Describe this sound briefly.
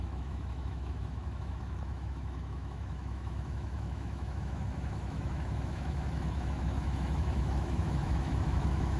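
Mack Granite rolloff truck's diesel engine running steadily while the hoist lowers the tipped compactor container back onto the frame.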